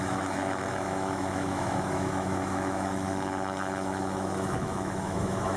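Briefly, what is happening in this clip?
Small police helicopter's turbine and rotor running steadily as it lifts off and climbs away overhead.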